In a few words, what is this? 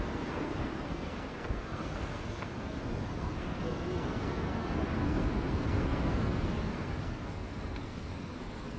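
ocean surf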